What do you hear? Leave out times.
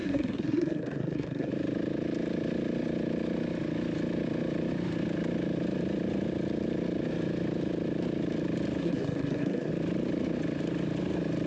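KTM adventure motorcycle engine running steadily under load on a rough trail climb, with small changes in throttle.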